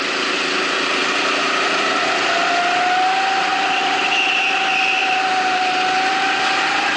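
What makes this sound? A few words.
go-kart engine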